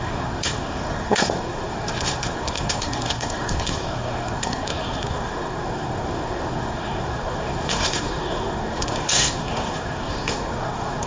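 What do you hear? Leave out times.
Scattered light clicks and knocks from a flintlock musket and its fittings being handled during drill, over a steady outdoor background hiss.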